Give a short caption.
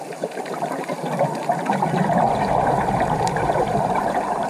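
Scuba breathing heard underwater.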